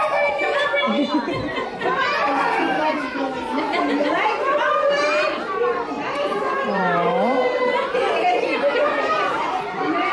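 Many overlapping voices of small children and adults chattering and calling out, with no single voice standing out.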